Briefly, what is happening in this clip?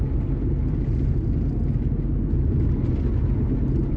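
Heavy truck's engine and tyre noise heard from inside the cab while cruising: a steady low rumble.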